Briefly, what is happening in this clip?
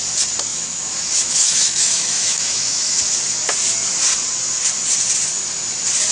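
Green shop rag rubbing and scuffing over the oil filter mounting surface on the engine block as it is wiped clean, in irregular short scrapes and clicks. A steady high hiss runs behind.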